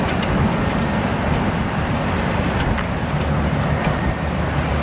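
Outdoor street ambience: a steady low rumble of road traffic, with a few faint ticks.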